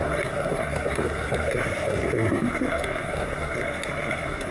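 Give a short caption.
Muffled underwater sound picked up by a snorkeller's camera in its waterproof housing.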